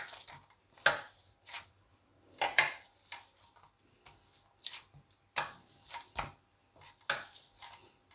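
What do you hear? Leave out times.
Hands kneading a ball of oiled maida dough in a stainless steel bowl: irregular soft slaps and presses of the dough.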